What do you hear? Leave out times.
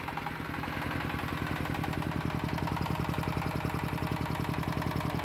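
Dongfeng S1115 single-cylinder diesel engine running steadily just after a hand-crank start, a loud even diesel clatter.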